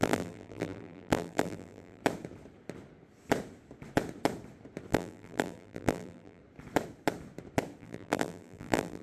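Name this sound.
fireworks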